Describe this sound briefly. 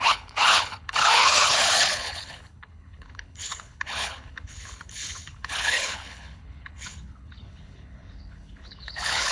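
RC rock crawler's electric motor and gearbox whirring in a quick series of short throttle bursts.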